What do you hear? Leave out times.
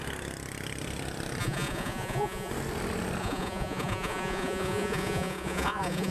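Road traffic heard from a moving bicycle.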